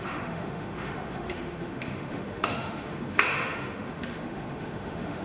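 Metal fork and spoon clinking and scraping against a plate. Two sharp clinks come about three-quarters of a second apart in the middle, with a few light ticks before them.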